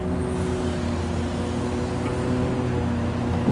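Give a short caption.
Hitachi Zaxis 670LCR excavator's Isuzu six-cylinder diesel engine running steadily with its hydraulics.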